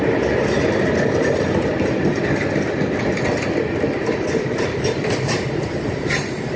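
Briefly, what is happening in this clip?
Freight train of container, flat and tank wagons rolling steadily past at close range: wheels rumbling and clattering over the rail joints.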